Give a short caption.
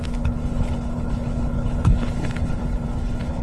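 Rivian R1T's cabin climate-control blower running with a steady hum and low rumble, very noisy.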